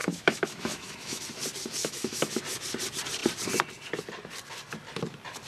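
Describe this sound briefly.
Stiff brush scrubbing a black plastic outboard cover panel in a tub of soapy water, in quick irregular back-and-forth strokes.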